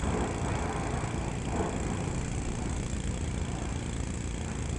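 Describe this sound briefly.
Heavy diesel machinery running steadily as a LiuGong 924E excavator digs and loads rock.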